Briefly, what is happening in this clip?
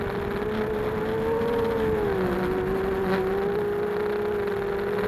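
Four RCX H1806 2400kv brushless motors of a 250-size FPV quadcopter spinning Gemfan 5x3 props in flight: a steady, high motor-and-prop whine over a rushing noise, heard from on board.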